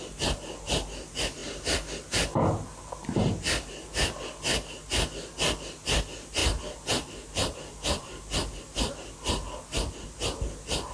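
Forceful, rhythmic breathing through the nose of zikr-e-khafi, about two breaths a second, with a stronger breath about two seconds in: the silent 'Allah Hu' breath-zikr being done on the first latifa, the qalb.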